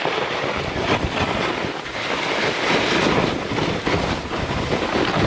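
Skis scraping over firm, refrozen spring snow, a continuous hard rasp with irregular louder scrapes. The snow has not softened after two weeks of freeze-thaw.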